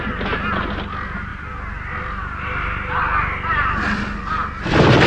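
A flock of crows cawing, with many calls overlapping. Near the end comes a loud rush of noise lasting about a second.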